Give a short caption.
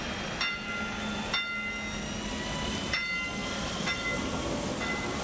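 Bombardier TVR guided rubber-tyred electric tram pulling away from a stop and passing close by.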